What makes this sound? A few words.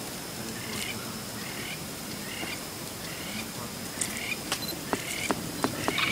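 animal call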